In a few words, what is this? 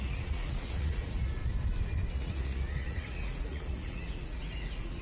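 insects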